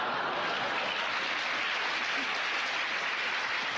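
A large theatre audience applauding, steady and sustained.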